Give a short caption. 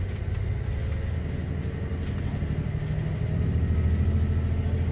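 Alexander Dennis Enviro 400 MMC double-decker bus heard from inside the passenger saloon, its diesel engine being worked hard with a deep drone.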